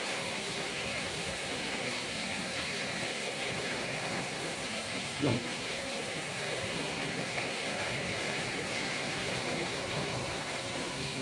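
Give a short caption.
New Vishwakarma (NVT) tractor-driven thresher running steadily while threshing guar (cluster bean) plants, separating the grain from the chaff.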